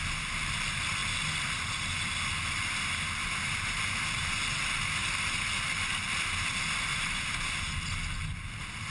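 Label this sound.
car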